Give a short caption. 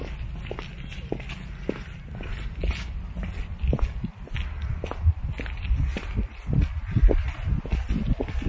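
Footsteps of a person walking at a steady pace on paving stones and garden paths, each step a short knock, over a low rumble.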